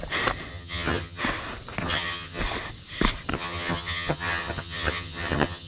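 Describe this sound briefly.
A runner's shoes striking and scuffing on rock and grit in quick, irregular steps down a steep rocky trail, with heavy breathing.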